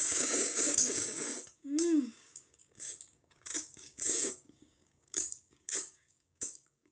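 A child loudly slurping Chapagetti black-bean instant noodles off chopsticks, one long slurp of nearly two seconds, then a short hummed "mm" and several brief slurps and mouth smacks while chewing.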